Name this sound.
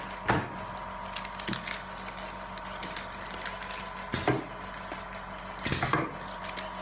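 valve applicator machine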